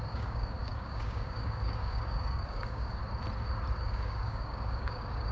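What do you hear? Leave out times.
Insects trilling steadily at one high pitch, with scattered short chirps above a low rumble.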